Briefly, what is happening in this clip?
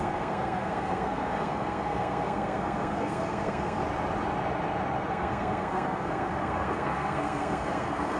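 MTR M-Train electric multiple unit running along the track, heard from inside the passenger car: a steady, unbroken rumble of wheels on rail with a constant hum.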